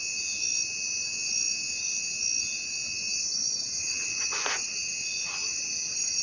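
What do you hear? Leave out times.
Night insect chorus of crickets or katydids: a dense high-pitched trilling over a steadier single-pitched tone.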